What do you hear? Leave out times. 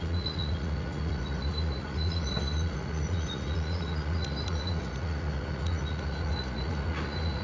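Huron & Eastern diesel locomotives rumbling at low speed as they pull a freight train, with a thin, wavering wheel squeal from the rails through most of the first two-thirds.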